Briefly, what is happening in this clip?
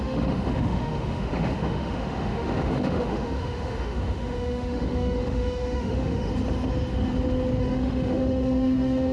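Running noise of a JR Sobu Line local electric train at speed, heard from inside the carriage.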